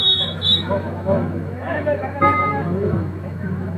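Referee's whistle blown in two short, high blasts right at the start, the second briefer than the first, with voices talking over the rest of the match.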